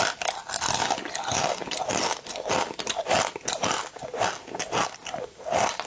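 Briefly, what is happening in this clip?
Close-miked crunching and chewing of okra pods: a dense, continuous run of crisp bites and chews.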